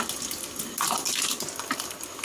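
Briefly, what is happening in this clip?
Thick beef stew with chunks of meat, carrots and mushrooms being poured out of a metal mixing bowl into a glass dish: wet sloshing and plopping, with many scattered small clicks and knocks.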